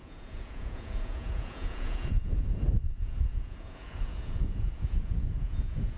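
Jet airliner noise from a Boeing 787-9 on pushback: a steady rushing hum with faint high whines, swelling and easing a little, under heavy wind rumble on the microphone.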